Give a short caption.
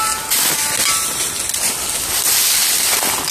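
Metal detector giving several short, pitched beeps as its coil is swept over the ground, mixed with footsteps and sharp crackles of dry leaves and twigs underfoot.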